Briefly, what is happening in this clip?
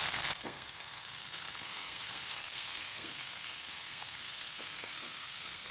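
Chopped cabbage and moong dal sizzling in a hot oiled pan as a wooden spatula stirs them, with faint scraping ticks from the spatula.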